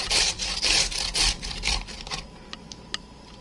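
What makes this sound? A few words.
grater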